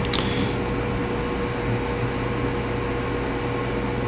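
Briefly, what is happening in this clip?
Steady quiet room tone: a low electrical or fan-like hum over a soft hiss.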